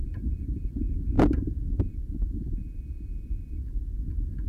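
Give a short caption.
Wind buffeting the onboard camera's microphone as the rocket swings under its parachute: a steady low rumble with several sharp knocks.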